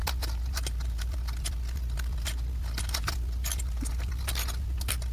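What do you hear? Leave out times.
Small plastic sewing clips clicking and rattling against each other and the tabletop in irregular clicks as a clipped vinyl-and-cotton handle is lifted and the clips are adjusted, over a steady low hum.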